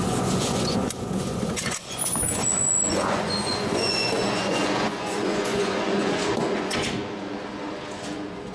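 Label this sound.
machinery and door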